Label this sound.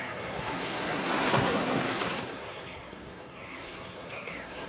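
ocean waves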